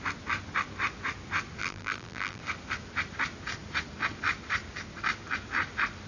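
Brush tip of a dual-tip marker stroked across canvas in quick, short strokes, about four a second, faint and scratchy. The strokes stop about five and a half seconds in.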